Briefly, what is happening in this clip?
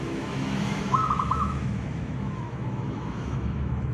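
Zebra dove (perkutut) cooing.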